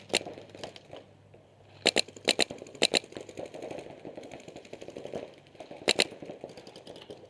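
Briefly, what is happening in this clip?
Paintball markers firing.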